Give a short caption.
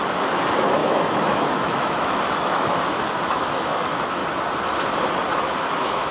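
Jet engines of an Airbus A321 on final approach to land, a steady rushing noise.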